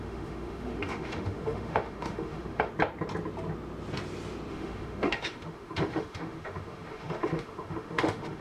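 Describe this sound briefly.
Hard plastic parts of a party drink fountain being handled and fitted together: irregular sharp clicks, taps and light clatters of plastic on plastic and on the countertop.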